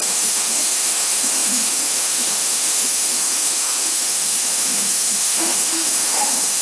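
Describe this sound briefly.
Rolon aerosol chain lube sprayed through its nozzle onto a motorcycle chain: one continuous, steady hiss.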